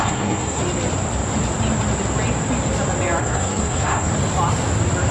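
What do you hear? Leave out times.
A steady, high-pitched insect drone from crickets, unbroken throughout, with a faint voice speaking now and then beneath it.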